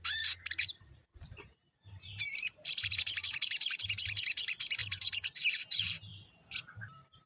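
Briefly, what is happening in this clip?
Olive-backed sunbird (sogon) calling: sharp, high chirps.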